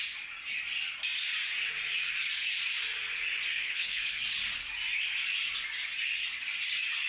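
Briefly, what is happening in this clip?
Several budgerigars chattering and squawking together in an unbroken warbling chorus.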